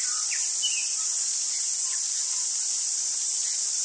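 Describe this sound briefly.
A steady, high-pitched insect chorus that does not let up.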